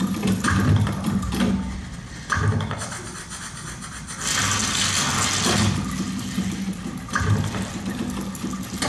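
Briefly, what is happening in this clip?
The soundtrack of a video artwork played into a gallery room: a low mechanical hum with low thumps and a few sharp knocks.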